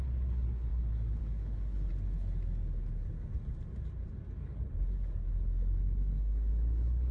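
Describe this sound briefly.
A 2003 Audi TT heard from inside its cabin, driving slowly at low revs: a steady low rumble of engine and road noise that swells and dips a few times.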